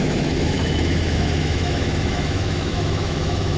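ScotRail electric multiple unit pulling away along the platform: a steady low hum from its motors, with the rumble of its wheels on the rails.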